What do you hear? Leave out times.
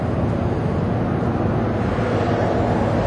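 Street traffic noise: passing cars, steady throughout.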